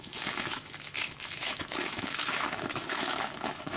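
A foil trading-card sachet crinkling as it is torn open and handled: a dense run of sharp crackles that stops just before the end.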